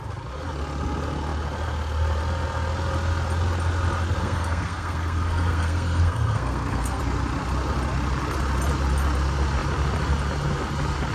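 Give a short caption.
Motorcycle engine running under way on a rough off-road track, its low note stepping up and down with the throttle, over a steady rushing noise.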